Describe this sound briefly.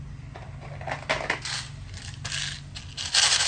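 Crystal diamond-painting drills rattling and clinking in a plastic tray and box, with irregular small clicks and taps as drills are picked up and pressed onto the canvas.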